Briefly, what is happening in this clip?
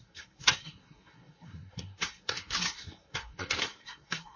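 Irregular clicks, taps and rustles of a small box and its plastic-wrapped contents being opened and handled while unpacking a portable speaker.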